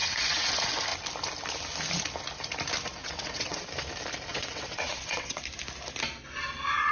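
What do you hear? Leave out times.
Eggs frying in a hot nonstick four-cup egg pan.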